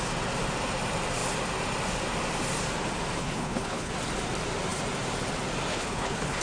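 Steady low rumble of a car's engine and tyres, heard from inside the cabin.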